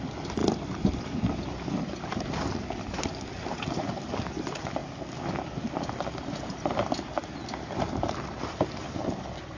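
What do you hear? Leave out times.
Toyota Land Cruiser running at low speed down a loose gravel slope.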